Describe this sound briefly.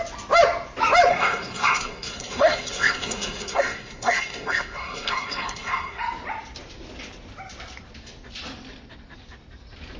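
White German Shepherd puppy barking in quick runs of short, sharp barks.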